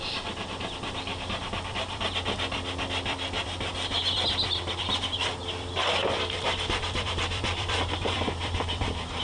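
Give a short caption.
A squeegee rubbing and scraping over a vinyl decal on a camper trailer's side wall in repeated strokes, pressing down vinyl that lifted when the transfer tape was peeled before the wet-applied decal had dried. A steady low hum runs underneath.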